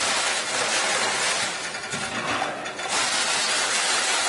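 Thin plastic bag rustling and crinkling as a hand rummages in it for smoked pork bones, with a sharper crinkle about three seconds in.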